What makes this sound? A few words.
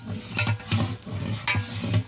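ladle in pot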